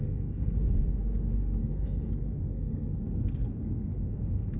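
Car cabin noise while driving: a steady low rumble of engine and road, with a brief high hiss about two seconds in.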